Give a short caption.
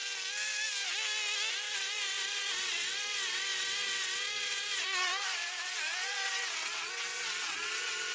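Gasoline lawn mower engine running under load while cutting very tall, overgrown grass, its pitch dipping and recovering again and again.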